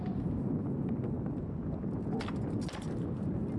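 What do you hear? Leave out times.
Rattan swords knocking against shields and armour in scattered clusters of sharp strikes, over a steady rumble of wind on the microphone.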